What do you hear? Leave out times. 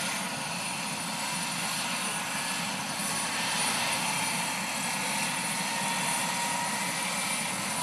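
Helicopter running on the ground with its main rotor turning.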